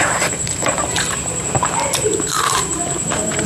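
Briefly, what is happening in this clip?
Close-miked eating sounds: slurping Maggi instant noodles and chewing.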